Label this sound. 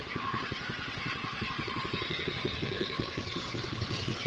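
tractor engine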